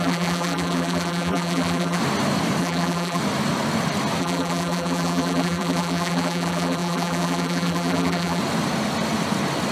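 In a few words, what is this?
truck engine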